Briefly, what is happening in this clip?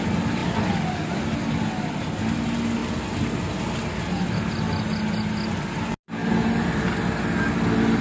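An engine running steadily with a low hum.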